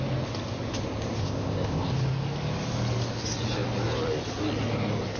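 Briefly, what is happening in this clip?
A heavy vehicle engine running steadily with a low rumble under the indistinct murmur of a crowd's voices.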